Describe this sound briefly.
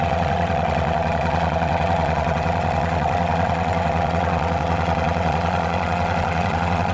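Antonov An-2 biplane's nine-cylinder radial engine idling on the ground, a steady, loud, pulsing drone with the propeller turning.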